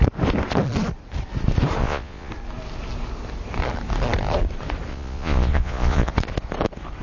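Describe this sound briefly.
Wind buffeting the microphone, with a few sharp knocks and scrapes scattered through it as a beehive is opened and its parts handled.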